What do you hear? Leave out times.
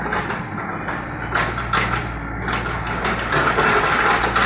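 Mini excavator's diesel engine running steadily while the machine slews and works.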